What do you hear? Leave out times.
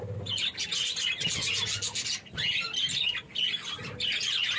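A large flock of budgerigars chattering.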